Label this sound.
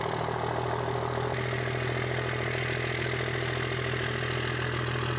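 diesel truck exhaust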